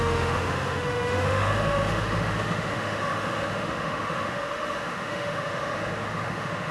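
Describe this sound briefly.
Massey Ferguson 3075 tractor's turbocharged Perkins engine pulling a three-furrow plough through light soil, running steadily under load.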